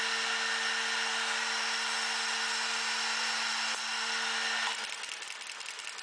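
CNC brush-making machine for round hair brushes running: a loud, steady motor whine that cuts off about four and a half seconds in, leaving a quieter rapid ticking from the machine.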